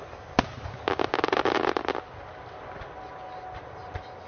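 Aerial fireworks shells exploding: a single sharp bang a little under half a second in, then a dense volley of rapid small bangs lasting about a second. After that only a few faint pops.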